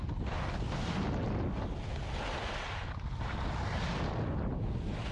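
Skis scraping and hissing over packed snow, the scrape swelling with each turn about every second and a half, over steady wind buffeting the microphone.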